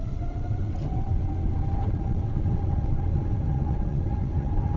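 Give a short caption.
Boeing 777-300ER's GE90 engines spooling up to takeoff thrust, heard inside the cabin.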